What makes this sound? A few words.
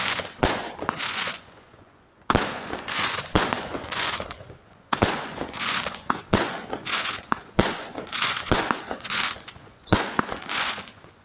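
fireworks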